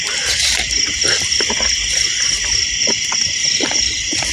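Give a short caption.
Steady high-pitched chorus of night insects trilling continuously, with a few faint rustles and clicks of handling.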